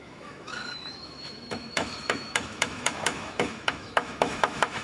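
A hammer tapping small nails to fix wire mesh onto a wooden cage frame: a quick run of light, sharp strikes, about four a second, starting about one and a half seconds in and lasting some three seconds.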